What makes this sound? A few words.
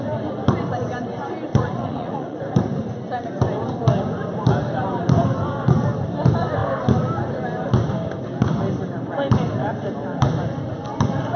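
basketball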